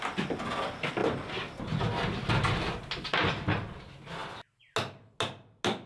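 Knocks and clatter of wood framing being handled, then after a sudden cut, a hammer driving a nail into a 2x4 stud-wall bottom plate with four sharp, evenly paced blows about two a second.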